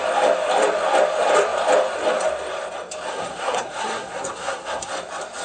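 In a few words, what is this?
valve seat cutter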